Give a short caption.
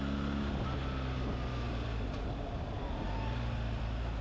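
BMW R 1300 GS boxer-twin engine running on the road as the motorcycle slows, its note falling gradually, with wind rushing over the microphone.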